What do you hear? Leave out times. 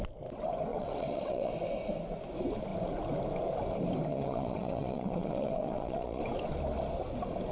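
Muffled underwater noise heard through a camera's waterproof housing.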